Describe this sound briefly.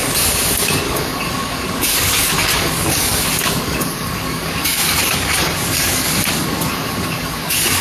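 HL-2000AB double-sheet corrugated carton folder gluer running steadily, its belts carrying boards through.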